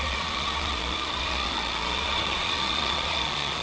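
Steady background noise between spoken phrases: a low hum under a faint even hiss, with no distinct event.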